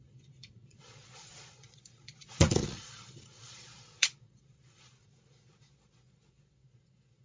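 A small aluminium flashlight being handled: light rustling, one loud knock about two and a half seconds in, and a sharp click about a second and a half later.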